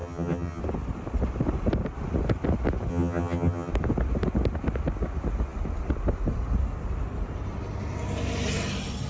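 Car driving along a road, with a low rumble of engine and road noise and irregular buffeting thumps of wind on the microphone at the car's side window. A brief louder rush of air comes about eight and a half seconds in.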